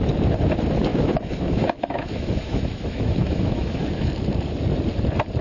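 Heavy wind buffeting the microphone of a camera on a sailboat under way, heard as a loud, low rumble, with a couple of brief sharp clicks, one of them near the end.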